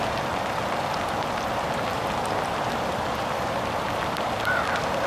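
Steady hiss of light rain falling, with two short high chirps near the end.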